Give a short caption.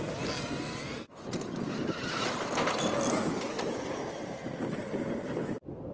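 Electric off-road race car with twin 9-inch DC motors driving on dirt: tyre and gravel noise mixed with a drive whine that glides up and down in pitch.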